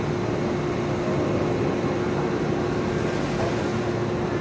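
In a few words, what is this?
train wash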